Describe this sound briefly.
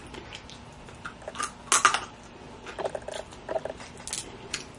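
Steamed blue crab shells being cracked and picked apart by hand, with scattered small snaps and clicks mixed with chewing.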